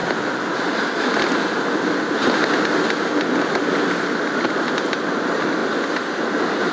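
R179 subway car running along elevated track: a steady rumble of wheels and running gear, with irregular clicks as the wheels pass over the track.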